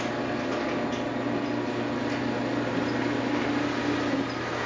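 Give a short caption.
Volkswagen Passat wagon's engine running as the car creeps forward onto a heavy plastic garage floor mat.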